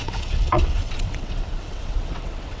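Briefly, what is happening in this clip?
A wing being cut and torn off a spit-roasted turkey with a knife: a few sharp cracks and crackles as the crisp skin and joint give way.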